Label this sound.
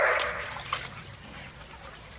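dog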